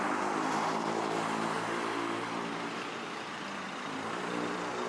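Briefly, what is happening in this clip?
Street traffic: a vehicle engine runs low and steady.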